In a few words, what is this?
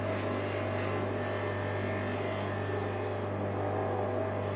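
buffing wheel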